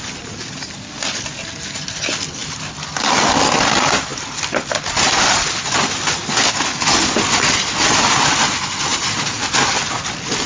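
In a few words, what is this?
bubble wrap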